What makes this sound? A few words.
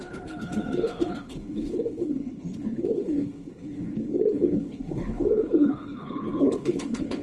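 pigeon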